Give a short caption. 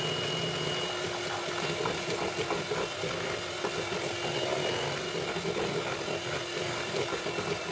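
Electric hand mixer beating cake batter in a plastic bowl.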